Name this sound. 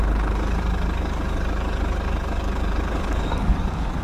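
engine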